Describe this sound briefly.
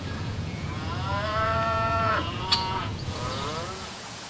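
Dairy cattle mooing, about five separate drawn-out calls that rise and fall in pitch.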